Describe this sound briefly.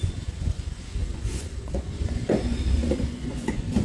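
Stack of glass bangles clinking against each other a few times as they are handled, over a low rumble of handling noise.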